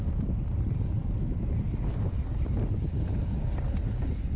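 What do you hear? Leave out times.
Mountain bike rolling fast down a dirt trail: steady wind buffeting on the microphone over the rumble of knobby tyres on dirt, with scattered sharp clicks and rattles from the bike over roots and stones.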